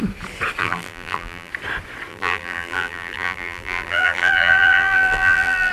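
A rooster crows once, a long held call starting about four seconds in that sags in pitch at the end. Before it, short scattered noises from a dog and a pig at play.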